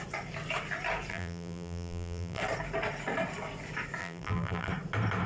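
A spoon clinking and scraping against a plastic mixing bowl and small containers while ingredients are stirred and measured, with a quick run of sharp clicks about four and a half seconds in.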